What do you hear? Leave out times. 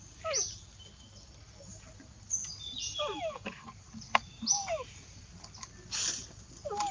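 Short high chirps and squeaks.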